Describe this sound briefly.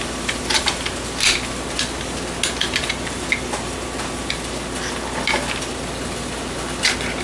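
Potato being peeled by hand with a small blade.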